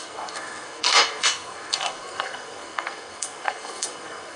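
Light, irregular clicks and taps, about six in all, of a utility knife blade and tweezers against a laptop's plastic bottom cover as a small round sticker over a hidden screw is pried up.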